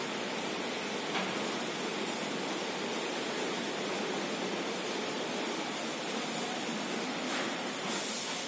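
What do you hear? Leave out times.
ATS ELGI automatic rollover car wash running, its rotating brushes scrubbing a car under water spray: a steady rushing noise.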